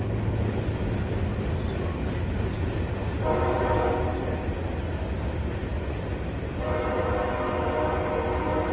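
Freight train rolling past with a steady low rumble, its locomotive horn sounding two blasts: a short one about three and a half seconds in and a longer one a few seconds later.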